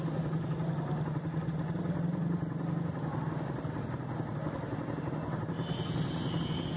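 An engine running steadily at a constant low pitch. A thin high tone joins it near the end.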